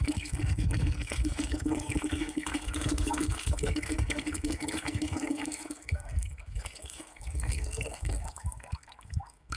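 Liquid poured in a steady stream from a plastic bottle into a plastic bucket, splashing. The stream stops about two-thirds of the way through, leaving scattered drips and light knocks as the bottle is emptied out.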